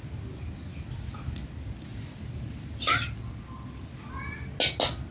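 Metal cookware clanking a few times as a steel wok and skimmer are handled and set on a wood-fired clay stove. The loudest clanks are a close pair near the end, over a low steady rumble.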